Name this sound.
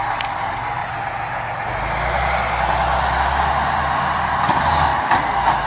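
truck engine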